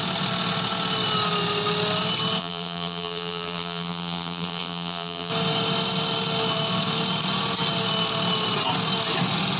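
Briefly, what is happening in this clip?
JCB 3DX backhoe loader's diesel engine running steadily while the backhoe arm works.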